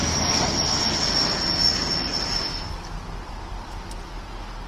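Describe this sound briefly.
Twin-turboprop airliner passing low overhead: a loud rush with a high whine that slowly falls in pitch over a low drone.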